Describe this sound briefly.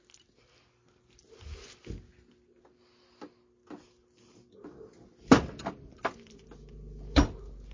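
Scattered knocks, clicks and clatter of things being handled and moved around a car.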